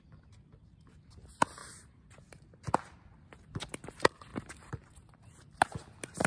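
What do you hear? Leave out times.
Pickleball rally.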